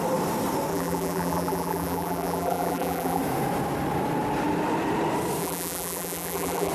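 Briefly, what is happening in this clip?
Electric commuter train in an underground station.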